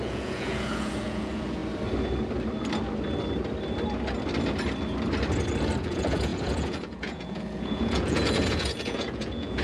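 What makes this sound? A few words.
excavator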